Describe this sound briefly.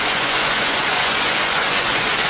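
Steady rain falling on a pool of water and wet sand, an even hiss that does not change.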